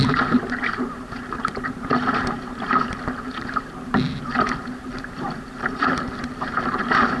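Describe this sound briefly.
Ocean ski (surfski) paddled through choppy sea: water rushing along the hull, with frequent irregular sharp slaps and splashes of the hull and paddle blades on the chop.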